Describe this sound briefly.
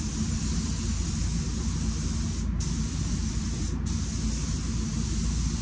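SATA Jet 5000 RP spray gun with a 1.3 nozzle hissing steadily as it sprays paint.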